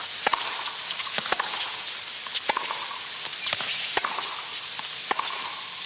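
Tennis rally: a ball struck back and forth from the baseline, with a sharp racket hit about once a second and softer bounces between, over a quiet, steady crowd hush.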